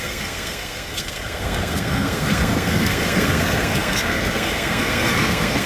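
Sea waves breaking and washing up a sandy, pebbly shore, a steady rushing surf with a low rumble that swells louder about two seconds in.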